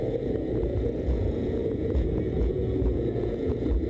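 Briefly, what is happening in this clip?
250 cc motorcycle engine running as the bike rides slowly through traffic, with a dense low rumble over the onboard microphone.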